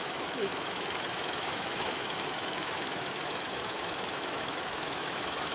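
Steady rush of breaking surf with the engines of motor fishing boats running as they come in through the waves.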